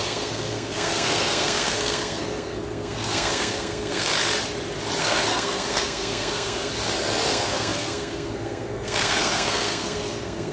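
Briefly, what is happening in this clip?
A steady mechanical hum with a rasping, grinding noise over it that drops out briefly a few times.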